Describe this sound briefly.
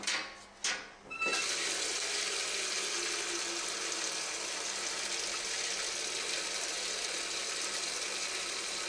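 A metal bucket knocks against a ceramic sink a few times.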